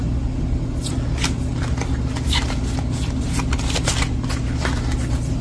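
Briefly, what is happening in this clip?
Pokémon trading cards being handled by gloved hands, cards sliding against one another with scattered faint flicks and rustles, over a low steady hum.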